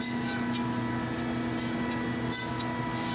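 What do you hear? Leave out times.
Marvel 15A9 automatic horizontal band saw standing powered up, giving a steady machine hum with several fixed tones and faint scattered ticks.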